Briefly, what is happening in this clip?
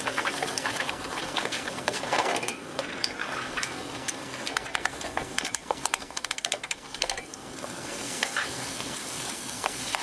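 Minced beef sizzling in a large stainless steel stockpot while a wooden spoon stirs it, with frequent scrapes and knocks of the spoon against the pot.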